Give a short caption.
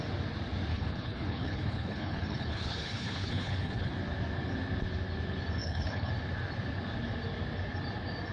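Passenger train crossing a steel truss railway bridge: a steady low rumble of the carriages, with a thin, steady high-pitched tone held over it for most of the crossing.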